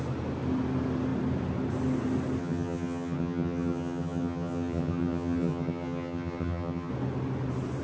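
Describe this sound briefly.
Paint spray gun laying primer onto a cabinet door in repeated passes: a high hiss that starts and stops many times, over a steady loud hum from the spray equipment.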